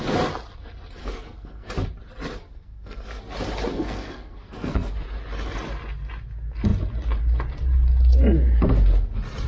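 Irregular scrapes, clicks and knocks of a socket tool and gloved hands working at the bolts of a car's plastic engine undertray, with a low rumble about seven and a half to eight and a half seconds in.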